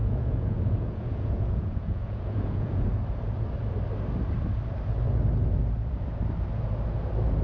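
Wind buffeting the microphone over a steady low rumble.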